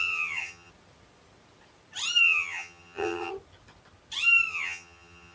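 A young Siamese kitten, out of the nest, meows three times in high, rising-then-falling cries: a kitten's calls for its mother. Between the second and third cry comes a single lower, shorter cat call.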